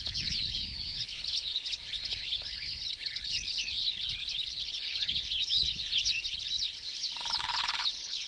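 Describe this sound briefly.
A dense, continuous chorus of high twittering chirps from small birds, with a low rumble underneath.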